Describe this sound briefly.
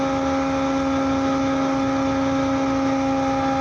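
Steady, loud drone of a ship's running machinery, one constant pitched hum with its overtones that never changes speed.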